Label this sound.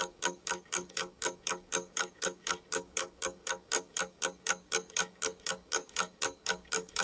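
clock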